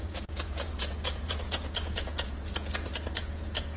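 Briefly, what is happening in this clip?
A dog chewing and smacking on a piece of steak.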